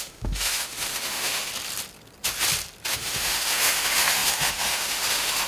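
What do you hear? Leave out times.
Thin plastic bag crinkling and rustling in irregular bursts as a block of pastry dough is wrapped in it.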